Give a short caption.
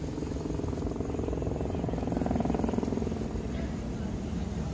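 Steady low rumble of road traffic on a city street.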